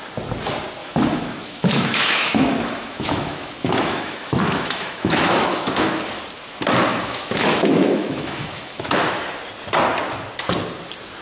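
Footsteps on a hard floor, about one or two steps a second, each with a short echo from the empty room; the loudest steps come around seven and a half seconds in.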